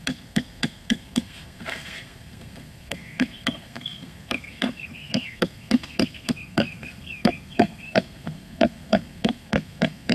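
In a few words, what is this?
hammer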